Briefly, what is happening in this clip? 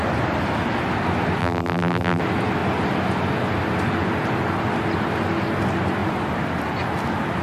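Urban park ambience dominated by a steady wash of road traffic.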